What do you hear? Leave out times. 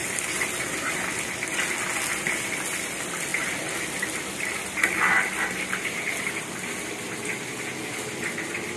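Kitchen noise: a steady rushing hiss with scattered clinks and knocks of metal pots and dishes.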